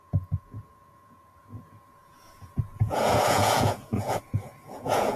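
A person sighing: two long, noisy breaths out, the first about three seconds in and the second near the end, with a few soft low thumps before them.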